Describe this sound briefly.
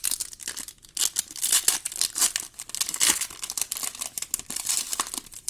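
Foil trading-card pack wrapper being torn open and crinkled by hand.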